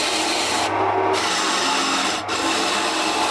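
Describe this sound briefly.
Wood lathe spinning a glued-up pine and walnut blank while a turning gouge cuts it, a continuous scraping cut over the lathe's steady motor hum.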